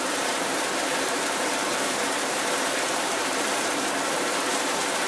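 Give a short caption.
Steady, even hissing noise, like rain or rushing water, with a few faint steady tones underneath; it holds one level throughout and begins and ends abruptly at edit cuts.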